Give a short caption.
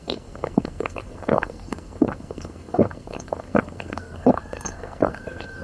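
A person gulping milk from a glass mug at a close microphone.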